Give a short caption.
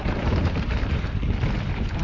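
Commencal Meta Power 29 electric mountain bike riding rocky singletrack.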